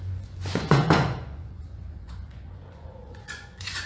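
A few knocks and scrapes of a wooden plastering float being handled at the wall: one at the start, a couple about half a second in, and another near the end.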